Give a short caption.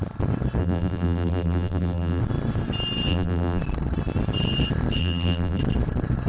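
Motorcycle riding through town traffic: steady engine rumble with rushing wind and road noise.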